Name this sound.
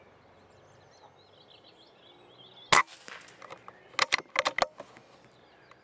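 air rifle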